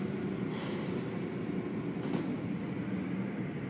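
Automatic tunnel car wash running: its hanging cloth strips sweep over a foamy car amid a steady mechanical hum and rush. There is a brief sharp click a little over two seconds in.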